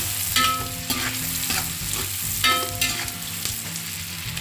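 Sliced onions sizzling as they sauté in hot oil and ghee in a large aluminium pot. A metal perforated ladle stirs them, scraping against the pot every second or so, and the pot rings briefly after some strokes.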